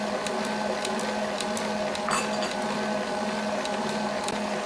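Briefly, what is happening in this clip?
Electric stand mixer running steadily, its balloon whisk beating cake batter in a steel bowl: a steady motor whine with light ticking.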